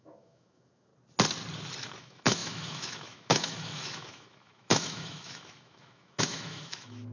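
Five shots from an AR-15-style carbine, each a sharp crack with a short decaying tail, spaced about a second to a second and a half apart.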